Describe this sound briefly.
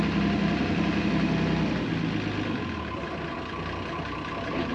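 Fishing boat's engine running steadily.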